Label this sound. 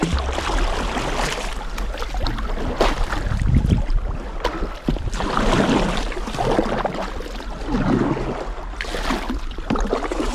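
kayak paddle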